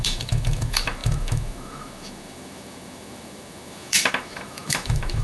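Hands handling a LiPo battery pack and picking at its plastic shrink wrap: dull rubbing and bumping with a few sharp plastic clicks. The loudest click comes about four seconds in, after a quiet pause.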